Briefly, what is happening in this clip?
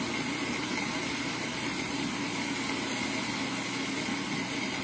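Electric food processor switched on and running steadily with a whirring motor hum, chopping pitted dates and raw walnuts into a pie crust. The mix is not yet sticky and is being processed until it comes together in a ball.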